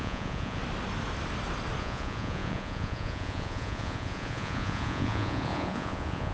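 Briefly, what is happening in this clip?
Road and traffic noise from driving through city streets.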